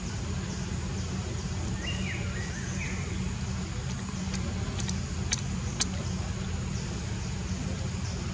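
Outdoor ambience: a steady low rumble under a steady high hiss. A few short high chirps come about one and a half to two and a half seconds in, and several faint sharp clicks come around four and a half to five and a half seconds in.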